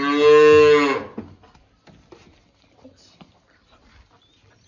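A calf moos once, a long, steady call of about a second and a half at the start; afterwards only faint knocks and rustling.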